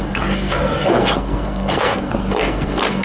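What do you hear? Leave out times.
Close-miked eating of bone-in mutton curry by hand: biting and chewing.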